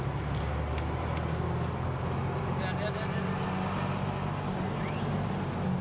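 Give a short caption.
Vehicle engine running while driving, heard from inside the moving vehicle, with steady road noise. The engine note shifts up and down in pitch as it changes speed.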